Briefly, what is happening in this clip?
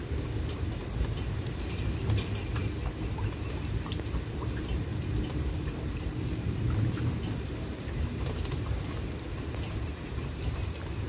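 Light rain falling, with scattered sharp drop ticks close by over a low, steady rumble.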